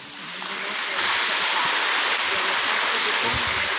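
Audience applauding, swelling up within the first second and holding steady, with a sharp click at the very start.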